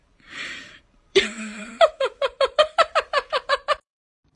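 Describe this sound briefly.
A cat with its back arched at a dog hissing in several short bursts.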